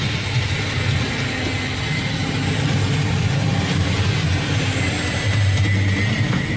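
Hobbytrain Duwag N-scale model tram running on Kato Unitrack: a steady small electric-motor whine with a thin high tone and the hiss of wheels on the track, fading out near the end.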